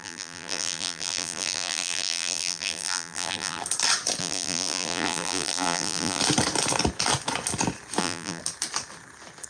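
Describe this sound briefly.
Foil wrapper of a Topps baseball card pack being torn open and crinkled by hand.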